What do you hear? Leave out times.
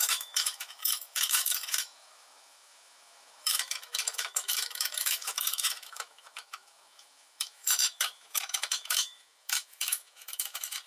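Irregular clinks, clicks and light clanks of steel parts and tools being handled on a belt grinder's frame.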